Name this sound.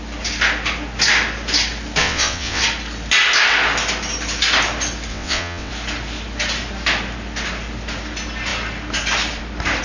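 hammer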